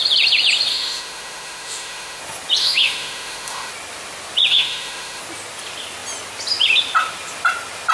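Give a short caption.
Turkey yelping.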